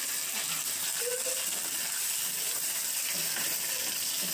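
Tempering of garlic, dried red chillies, cumin and curry leaves sizzling steadily in hot oil. There are a few light clicks near the end as a steel ladle stirs it.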